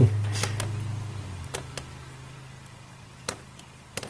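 Scattered small clicks and handling noise of fingers working a wire terminal into a small plastic electrical connector, with a faint low hum that dies away under two seconds in.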